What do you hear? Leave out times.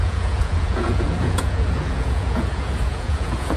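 Car seat harness straps and buckle being handled inside a car, with a few faint clicks, over a steady low outdoor rumble.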